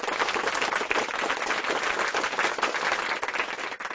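Crowd applause: dense, steady clapping that thins out near the end.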